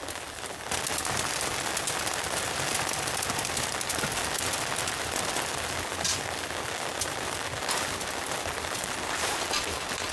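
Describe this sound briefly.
Steady rain pattering on a cotton tent, dense with the ticks of single drops.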